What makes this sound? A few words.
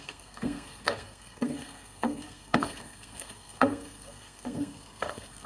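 frying pan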